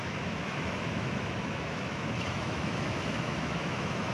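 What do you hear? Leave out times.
Ocean surf breaking and washing up a sand beach.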